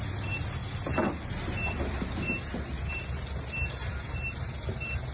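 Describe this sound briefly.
Diesel engines of a dump truck and a small crawler bulldozer running steadily, with knocks of rock and soil falling from the truck's raised bed.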